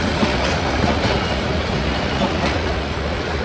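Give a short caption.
A diesel-hauled passenger train passing.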